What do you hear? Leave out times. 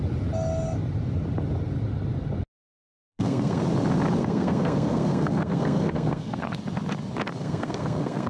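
Car engine heard from inside the cabin as the car speeds up.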